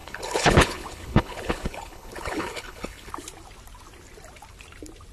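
Shallow muddy water splashing and sloshing as someone wades through it, with one loud splash just under a second in followed by two sharp knocks.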